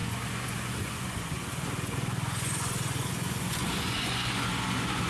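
Small river ferry's engine running steadily as the ferry motors in toward the bank, with a fast even chugging that comes through strongest in the middle.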